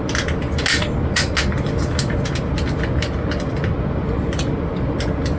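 Light clicks and taps of hard plastic as a Shadow action figure is fitted onto its toy motorcycle, the loudest click about a second in and a few fainter ones scattered after.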